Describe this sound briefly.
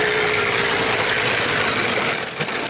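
Small outboard motor on a jon boat running steadily as the boat moves out from the rocks.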